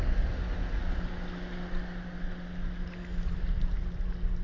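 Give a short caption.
A motorboat engine hums steadily across the water over wind buffeting the microphone.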